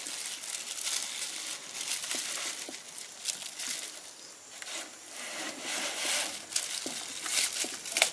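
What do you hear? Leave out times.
Rustling and crinkling with many irregular light clicks and scrapes as a large marinated fish is handled and clamped between long split bamboo sticks in a woven bamboo basket.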